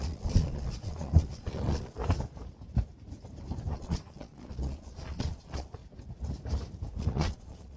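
Strong wind buffeting the fabric walls of a pop-up ice-fishing shelter: irregular flapping and snapping knocks over a low wind rumble.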